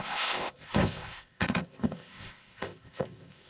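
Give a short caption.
Thin wooden rolling stick rubbing and knocking against a wooden board as flatbread dough is rolled out.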